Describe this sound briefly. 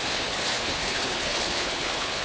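Steady, even hiss with no knocks or rhythm.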